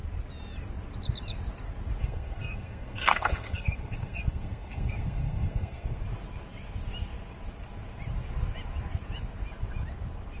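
Small birds chirping in many short calls, with a quick run of them about one and a half seconds in, over a low steady rumble. One sudden, louder sound stands out about three and a half seconds in.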